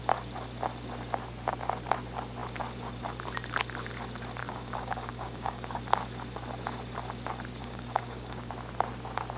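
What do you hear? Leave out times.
Two rabbits chewing celery leaves.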